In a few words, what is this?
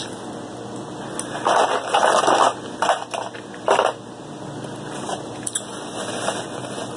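crab shells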